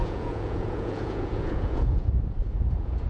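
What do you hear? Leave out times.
Heavy diesel engine of a crawler bulldozer running steadily under load as it pushes dirt and rock.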